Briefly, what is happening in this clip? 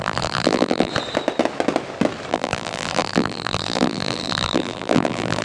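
Fireworks finale: a dense, rapid string of bangs and booms from aerial shells and ground-fired cakes.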